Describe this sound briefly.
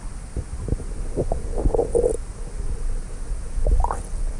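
Muffled underwater sound from a camera held below the surface of a lake.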